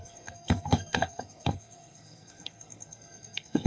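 Wire whisk beating a gram-flour and egg batter in a bowl, its wires clicking faintly against the bowl's side: a quick run of clicks in the first second and a half, then two more near the end.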